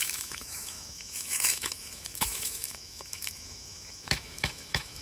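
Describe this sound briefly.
Billhook knife blade chopping at a thin wooden stick.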